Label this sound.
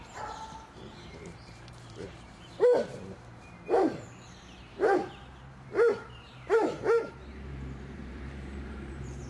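puppy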